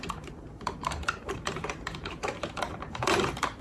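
Plastic makeup compacts and lipstick cases clicking and clattering lightly as they are handled in a drawer organiser: a scatter of small clicks, with one louder clack near the end.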